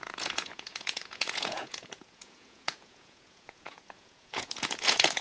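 Plastic bread wrapper crinkling as it is handled and turned over in the hands. The crinkling goes quiet for a second or two midway, with a few small clicks, then starts up again near the end.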